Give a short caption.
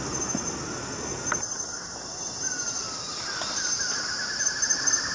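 Steady, high-pitched chorus of rainforest insects.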